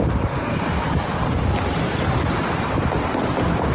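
Wind buffeting the microphone: a steady low rumbling noise over faint city-street background.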